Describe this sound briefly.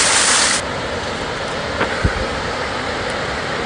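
Rushing water of a small mountain stream and little waterfalls spilling over rocks: a steady rush that changes in loudness and tone several times.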